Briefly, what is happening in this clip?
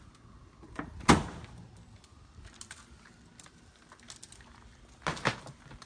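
Clunks and knocks as a coiled high-pressure air fill hose is lifted off its hanger on a van door and handled, its metal end fitting knocking about, with small rattles between.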